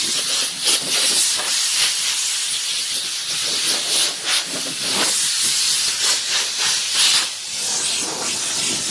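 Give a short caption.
Compressed-air blow gun hissing as it blasts dust off a tractor.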